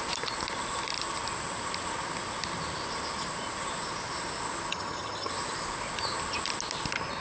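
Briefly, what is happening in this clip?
Outdoor ambience: a steady high insect trill, with two spells of twittering bird calls and scattered sharp light clicks and taps.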